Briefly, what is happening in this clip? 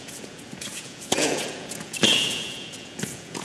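Tennis rally on an indoor hard court.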